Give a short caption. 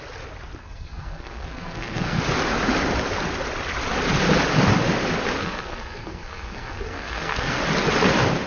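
Sea surf.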